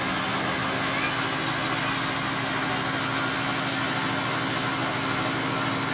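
A fire truck's engine runs steadily with an even, unchanging hum while it powers the raised turntable ladder.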